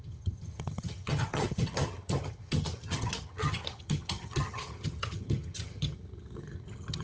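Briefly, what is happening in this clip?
Ginger tabby kitten purring steadily while being stroked.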